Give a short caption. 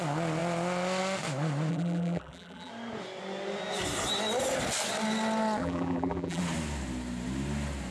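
Subaru Impreza rally car's turbocharged flat-four engine driving hard past on a test stage, its revs climbing and dropping again and again through gear changes.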